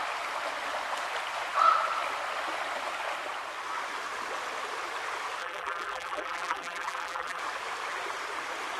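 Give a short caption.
Steady rush of a river flowing.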